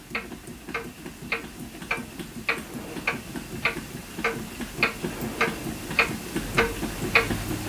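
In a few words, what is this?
Stirling engine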